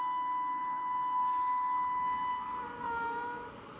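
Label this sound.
train horn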